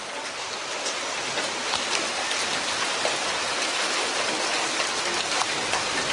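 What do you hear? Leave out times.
First drops of a rain shower falling on a paved concrete courtyard: a steady hiss of rain with scattered sharper ticks.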